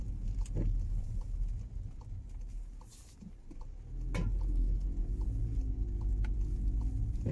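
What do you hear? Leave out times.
Inside a car driving on wet roads in the rain.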